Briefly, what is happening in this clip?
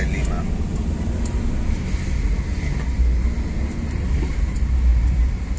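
Road noise inside a car driving in city traffic.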